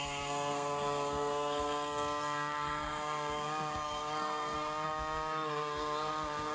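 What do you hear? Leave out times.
Small handheld electric power tool running steadily with a high motor whine as its bit drills and cuts into plastic trim.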